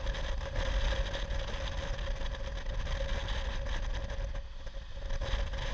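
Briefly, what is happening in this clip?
Motorcycle cruising at steady speed: an even engine drone with a constant hum, under wind rushing over the microphone.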